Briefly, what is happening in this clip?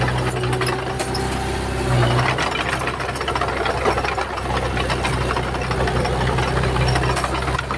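Komatsu bulldozer's diesel engine running steadily under load with a dense rattling clatter.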